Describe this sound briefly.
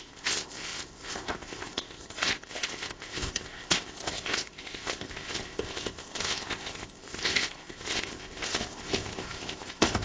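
Blocks of plain gym chalk being crushed and crumbled between bare hands.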